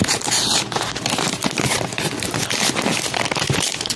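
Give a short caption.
Crinkly packaging of a Disney Doorables mystery pack crackling and tearing as it is handled and torn open by hand, with dense irregular crackles throughout.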